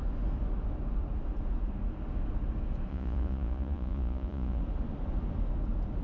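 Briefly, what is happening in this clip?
Steady road and engine noise of a car being driven, heard from inside the cabin: a constant low rumble.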